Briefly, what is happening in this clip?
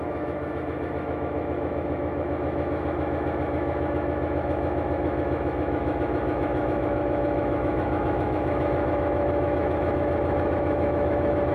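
EMD GP9 diesel locomotive's engine running at low throttle as the train crawls past, growing steadily louder as it nears.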